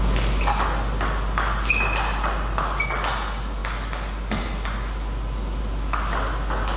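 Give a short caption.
Table tennis ball knocked back and forth between bats and table.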